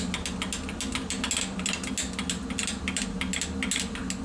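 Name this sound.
milling vice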